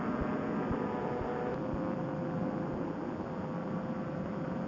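Vittorazi Moster two-stroke paramotor engine and propeller running steadily in cruise flight, a constant drone at an even pitch.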